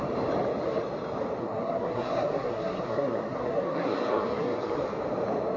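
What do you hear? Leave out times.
Amtrak passenger train's bi-level cars passing close by, their wheels rolling on the rails in a loud, steady noise.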